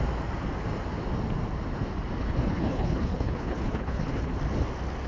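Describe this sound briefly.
Road traffic heard from a moving bicycle on the shoulder, mixed with wind rushing on the camera microphone: a loud, steady, mostly low rush of noise.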